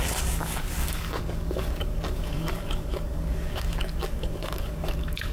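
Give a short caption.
Close-up eating sounds: raw vegetables being bitten and chewed, with many sharp, irregular crunches, over a steady low hum.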